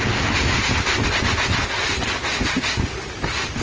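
A towel rubbed vigorously over a head of hair: faint, irregular rustling with soft thumps, quieter in the second half.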